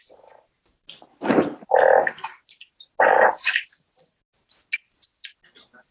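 Frog croaking from a film soundtrack: three short, loud croaks in the first half, the last two about a second apart, followed by a few faint high clicks.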